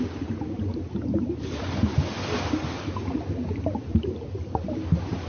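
Ocean waves washing in, with a hiss that swells and fades every couple of seconds over a constant low bubbling churn.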